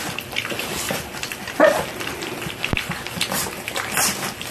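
Old English Sheepdog puppies eating soft food together from a stainless-steel feeding pan: faint wet eating noises with small clicks. A short vocal sound comes just under two seconds in, and one sharp click about three seconds in.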